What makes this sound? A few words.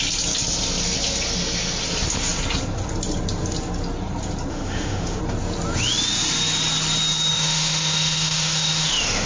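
faucet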